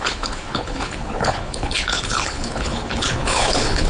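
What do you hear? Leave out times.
Close-up eating sounds: crunching bites and chewing of a crisp fried pastry.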